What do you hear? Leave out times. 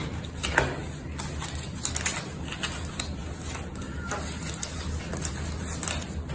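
Gloved hands handling and folding a cotton shirt.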